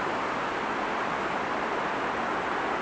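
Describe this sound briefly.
Steady rushing of river water, an even noise that holds without breaks or changes.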